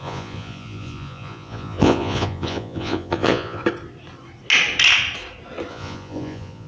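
Plastic screw cap of a cooking-oil bottle being handled and twisted off: a sharp knock about two seconds in, a run of small plastic clicks, then two louder scraping knocks near five seconds.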